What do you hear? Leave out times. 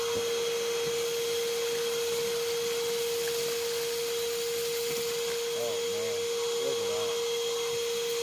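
Ridgid 18V cordless 9-gallon NXT wet/dry shop vac running at full speed, a steady high whine over a loud rush of air as its floor nozzle on an extension wand sucks up small debris.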